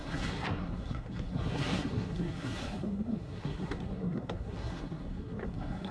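Wind buffeting the microphone over choppy sea, with waves splashing in several swells.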